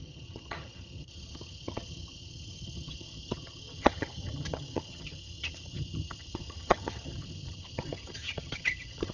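Tennis racket striking the ball during a serve and rally, with sharp pops about three and a half seconds in and again about six and a half seconds in and lighter knocks between. A steady high-pitched insect chorus runs underneath.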